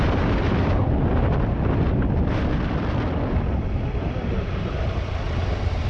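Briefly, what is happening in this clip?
Steady wind and road noise from a vehicle travelling on a highway, with a deep rumble underneath and wind buffeting the microphone.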